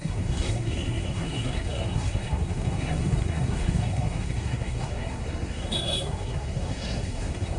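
A vehicle engine running close by, a steady low rumble, under faint voices of people talking in the street. About six seconds in, a short high horn toot.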